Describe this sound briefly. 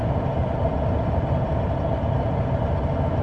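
A 2004 Neoplan AN459 articulated bus's Caterpillar C9 ACERT inline-six diesel running steadily, heard from inside the bus: a deep rumble with a steady high whine over it.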